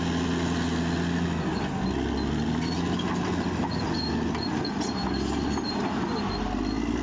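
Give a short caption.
Caterpillar D6R XL bulldozer's diesel engine running hard close by, its note dipping and recovering several times as the machine pushes into the bank, with the clatter of its steel tracks.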